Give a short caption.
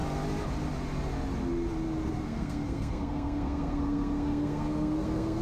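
Holden Commodore saloon race car's engine heard from inside the cockpit, loud under hard driving.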